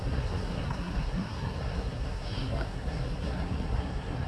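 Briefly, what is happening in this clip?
Steady low rumble of a train in a rail yard, with wind noise on the microphone and a few faint clicks.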